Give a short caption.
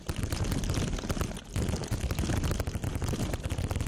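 Wind buffeting the camera microphone, mixed with tyre rumble and the rattle of a Haro Flightline 26-inch mountain bike rolling fast down a gravel dirt road. The noise is loud and unbroken, full of irregular knocks and thuds from the bumps.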